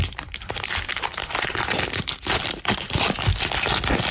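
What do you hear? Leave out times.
A wrapped trading-card pack being torn open.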